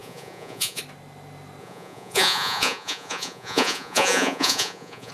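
A couple of light clicks, then children giggling in short breathy bursts from about two seconds in, the first burst sharp like a cough.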